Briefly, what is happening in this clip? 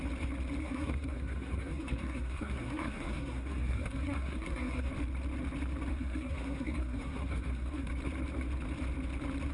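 Steady rush of wind over an ultralight aircraft gliding with its engine shut off, buffeting the exposed camera microphone with a constant low rumble.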